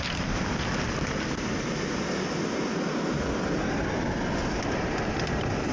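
Steady wind noise rumbling on the microphone, with a few faint short clicks.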